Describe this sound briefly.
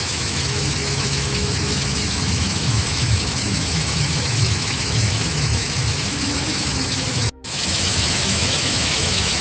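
Steady rain falling, a dense even hiss.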